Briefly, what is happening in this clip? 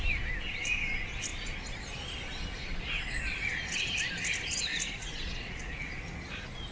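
Many small birds chirping and twittering continuously, their quick rising and falling calls overlapping into a dense chorus.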